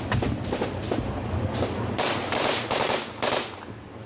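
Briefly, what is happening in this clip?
Bursts of automatic gunfire.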